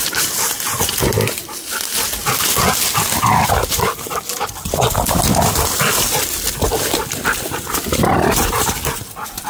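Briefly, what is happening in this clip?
Two young dogs, a beagle and a shepherd mix, play-fighting on dry leaf litter. Their play noises come in short irregular bursts.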